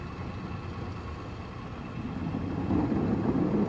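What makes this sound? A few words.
garbage truck engine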